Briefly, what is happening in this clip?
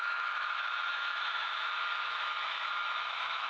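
HO-scale model freight train rolling past close up: a steady rattle of small wheels over the track, with a constant high whine.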